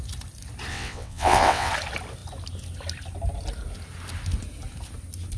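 Cast net thrown from a wooden canoe, landing on the water with a splash about a second in, over quiet water lapping at the hull.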